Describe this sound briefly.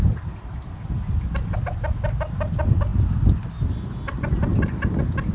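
Chickens clucking in runs of short, quick clucks that come and go, over a low rumble of wind on the microphone.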